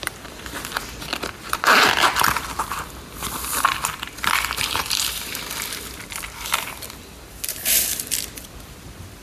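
Crinkly rustling and scraping as a small zippered faux-leather coin purse is handled and unzipped, in uneven bursts, with a last short burst near the end as sequin glitter is shaken out of it.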